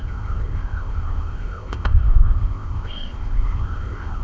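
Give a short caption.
A large colony of birds calling in alarm, a dense chorus of many overlapping calls, stirred up by people walking close to the colony. Wind rumbles on the microphone underneath.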